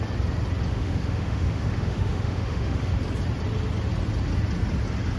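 Honda Rebel 250's single-cylinder engine idling steadily.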